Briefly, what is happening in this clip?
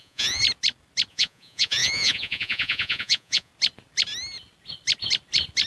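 Bird-lure recording of an olive-backed tailorbird (prenjak lumut) in agitated alarm chatter, mixed with mangrove whistler and other small songbird calls. Fast, repeated high chirps and arched call notes.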